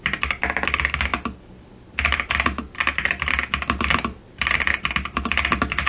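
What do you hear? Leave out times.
Fast typing on an RK R87 Pro mechanical keyboard with linear switches.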